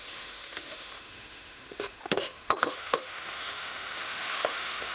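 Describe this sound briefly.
Chicken liver and hearts sizzling in a wok while a metal ladle stirs and scrapes them.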